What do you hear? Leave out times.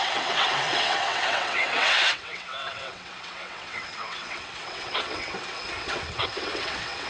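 Norfolk & Western class J 4-8-4 steam locomotive 611 running at speed, heard mostly as loud steam hissing and exhaust noise.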